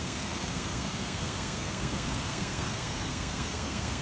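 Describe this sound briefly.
Rain-swollen, muddy stream in flood rushing through rapids and small falls over rocks: a steady, unbroken rush of white water.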